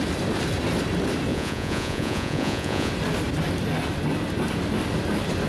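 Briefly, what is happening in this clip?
Freight train of tank cars rolling past, a steady rumble with the regular clack of wheels over rail joints.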